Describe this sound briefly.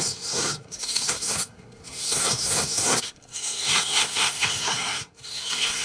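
Wood being worked on a spinning lathe: a rasping, scraping sound of tool or abrasive against the turning wood, in repeated spells that break off abruptly.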